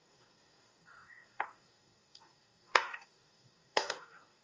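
Metal spoon clinking and scraping against a ceramic plate as it cuts into a soft pudding: four short, sharp clinks, the last three about a second apart.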